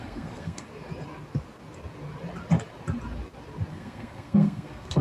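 A few faint, scattered clicks and taps over quiet room tone.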